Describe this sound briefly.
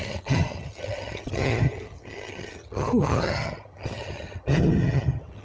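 A man breathing hard in loud, uneven gasps, out of breath from climbing a very steep track.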